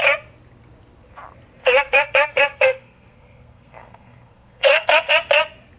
Frogs chirping, at the Hostel
Zoom H2n MS+XY